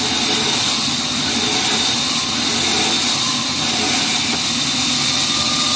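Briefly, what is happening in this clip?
Horizontal band sawmill running steadily as its blade cuts through a teak log fed on the rail carriage. A constant high whine sits over the machine's drone.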